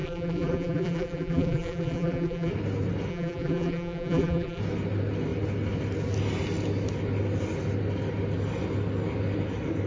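Steady low background hum, with a brief faint rustle about six seconds in.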